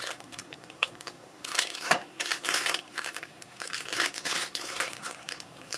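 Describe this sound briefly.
Clear plastic parts bags of a model kit crinkling and rustling as they are handled and lifted out of a cardboard box, in irregular short bursts.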